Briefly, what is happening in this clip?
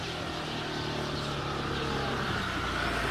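A motor vehicle's engine running, growing steadily louder as it approaches.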